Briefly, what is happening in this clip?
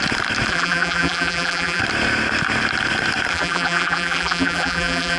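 Outboard motor of a river canoe running steadily under way, with storm rain and spray hitting the boat and the camera in many small, quick ticks.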